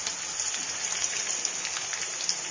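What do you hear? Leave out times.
Green garlic leaves, kasuri methi and jakhya seeds sizzling in hot oil in a steel kadhai: a steady hiss with many small pops and crackles as the tempering fries.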